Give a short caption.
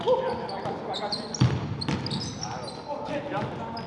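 Live basketball game sound on a hardwood gym court: the ball bouncing, many short high sneaker squeaks, and players' voices calling out.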